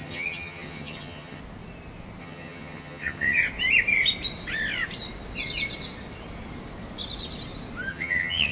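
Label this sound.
songbird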